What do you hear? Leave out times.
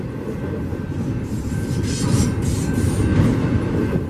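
Double-stack container train's well cars rolling past at speed: a steady heavy rumble and clatter of steel wheels on rail, with brief high wheel squeals now and then.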